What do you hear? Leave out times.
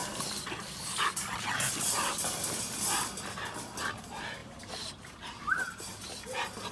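Micro exotic bully puppies playing and scuffling.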